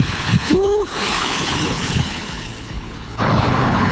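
Steady outdoor road and wind noise on the microphone, with one short rising-then-falling voice call about a second in. Near the end the noise turns suddenly louder and fuller.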